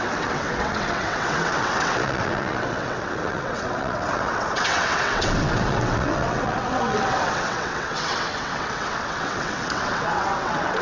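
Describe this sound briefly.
Ice hockey being played: skates scraping the ice and sticks and puck clacking, with a few sharp knocks. Voices shout on the rink now and then.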